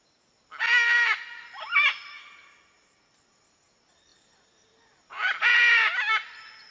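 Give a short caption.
Blue-and-yellow macaw squawking.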